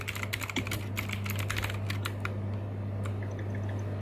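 Typing on a computer keyboard: a quick run of key clicks that stops about two and a half seconds in, over a steady low hum.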